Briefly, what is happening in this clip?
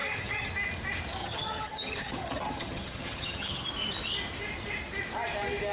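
Outdoor ambience of birds calling in rows of short repeated chirps over a steady high insect whine, with a few brief sharp clicks.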